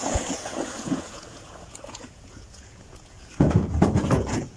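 A dog splashing as it runs into shallow river water. About three and a half seconds in, louder low buffeting and knocks come in suddenly.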